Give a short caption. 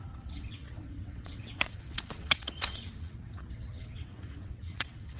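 Rural outdoor ambience: faint bird chirps over a steady low rumble.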